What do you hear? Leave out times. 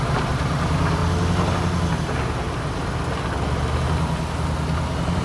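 Heavy diesel engine of earthmoving machinery running under load, its note rising and falling in several long surges.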